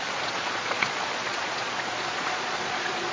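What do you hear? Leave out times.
Heavy, steady rain: a continuous hiss of falling water with scattered individual drops ticking sharply close by.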